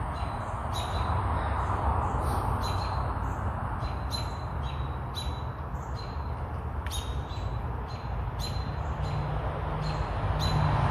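A bird calls in short, high chirps about twice a second, over a steady buzzing hiss that grows louder near the end and a low hum. The buzz is the young cicada, the 'buzzer'.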